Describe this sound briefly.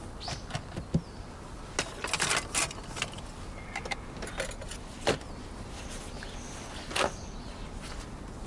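Scattered knocks and clinks of objects being handled.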